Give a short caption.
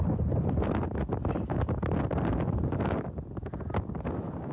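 Wind buffeting the microphone of a camera riding on a slingshot ride's capsule high in the air.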